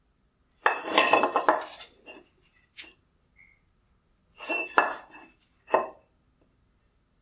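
Chrome-plated halves of a Kia Forte halogen headlight projector handled and knocked together on a wooden bench: hard clattering and clinking in two bouts, about a second in and about four and a half seconds in, with a single sharp click between them and another near the end.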